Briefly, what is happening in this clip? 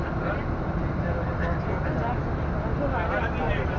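Steady low rumble of a moving bus heard from inside the cabin.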